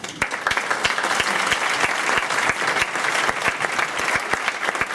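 Audience applauding, breaking out about half a second in and keeping up as a steady round of clapping.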